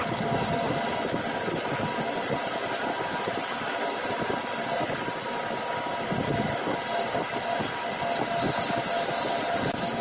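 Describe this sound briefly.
Wood lathe running with a steady motor hum while a hand-held gouge cuts the spinning wood: a continuous rasping, scraping noise with irregular catches as shavings come off.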